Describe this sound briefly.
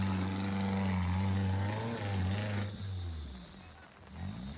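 Engine of a modified Maruti Suzuki Gypsy 4x4 off-road vehicle revving hard under load as it climbs over rock.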